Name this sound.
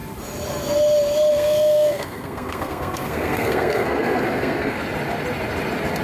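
steam locomotive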